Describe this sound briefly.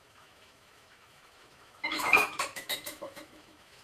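Painting tools clinking and tapping among the supplies on the table, in two short flurries of sharp clinks.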